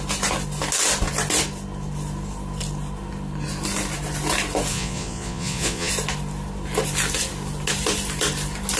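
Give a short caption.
A cardboard parcel box being handled and picked open by hand: irregular scrapes, knocks and crinkles as its plastic packing tape is pulled and torn.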